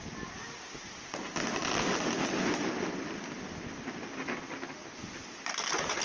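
Fireworks display: a loud bang about a second in that rolls on and fades over about three seconds, then a burst of rapid crackling near the end.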